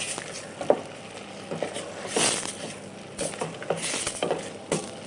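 Wooden spoon stirring and scraping chopped tomatoes and tomato paste in a stainless steel pot as they fry lightly, with a soft sizzle and a few separate scraping strokes.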